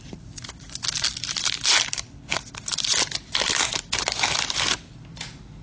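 Paper wrapper of a 1991 Donruss baseball card wax pack being torn open by hand and crinkled, in a string of rustling bursts starting about a second in and stopping about a second before the end, loudest around two seconds in and again around three and a half to four seconds in.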